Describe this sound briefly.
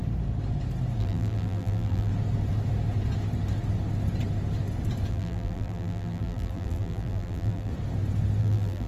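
A road vehicle's engine and tyres on a wet road, heard from inside the cabin.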